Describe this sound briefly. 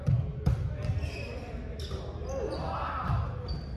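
Volleyball being struck and bouncing on a hardwood gym floor.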